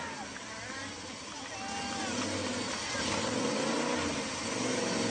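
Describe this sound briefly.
A motor vehicle's engine running hard, its pitch stepping up and down.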